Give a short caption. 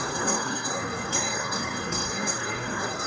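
Several cowbells clanking and ringing irregularly as the cows wearing them graze and move their heads, over a steady background hiss.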